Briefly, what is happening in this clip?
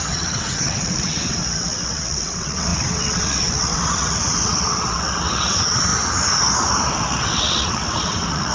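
Steady high chirring of field insects such as crickets, with a low steady rumble underneath.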